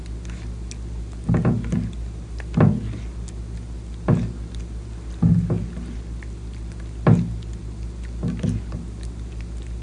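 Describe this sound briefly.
Glossy wet slime being worked by hand.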